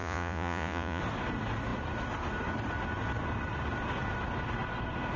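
Double-stack container freight train rolling past close by: the steady rumble and rattle of its well cars' wheels running over the rails, with a faint steady high ringing tone over it.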